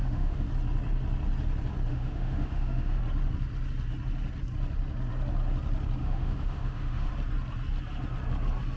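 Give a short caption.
A 2003 Mercury 250 EFI V6 two-stroke outboard idling steadily, an even low rumble as the boat idles along.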